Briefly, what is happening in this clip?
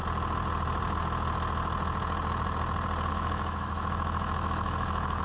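1994 Dodge Ram 2500's 5.9-litre Cummins inline-six turbodiesel idling steadily, heard from the open engine bay, with a steady high whine over the engine note.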